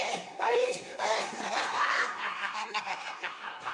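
A man laughing, with short bursts of laughter and wordless voice.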